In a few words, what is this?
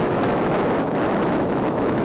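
wind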